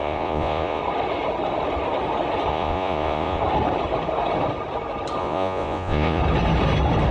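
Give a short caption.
Steam traction engine running as it travels along the road towing a heavy log wagon, with a steady mechanical clatter.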